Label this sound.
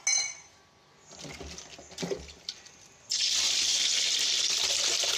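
water tap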